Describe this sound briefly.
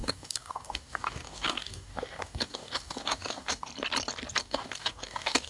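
Close-miked eating of spicy seblak with noodles and meatballs: wet chewing and smacking with many small, irregular mouth clicks.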